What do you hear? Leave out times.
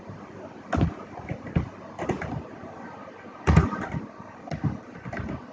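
Computer keyboard keystrokes typed in scattered, irregular clicks.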